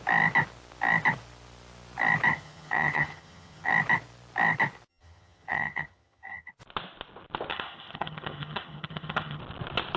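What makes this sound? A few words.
frog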